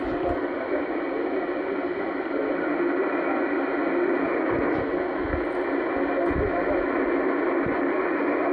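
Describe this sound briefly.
Shortwave broadcast on 6090 kHz received on a Yaesu FRG-100 communications receiver in lower sideband mode.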